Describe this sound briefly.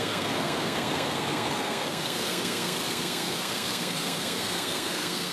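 Spray booth jets hissing steadily as mist blasts a chain-hung tractor transmission housing.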